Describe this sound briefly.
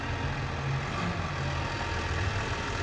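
A heavy vehicle's engine runs steadily with a low drone through a bale-squeeze hay-loading job.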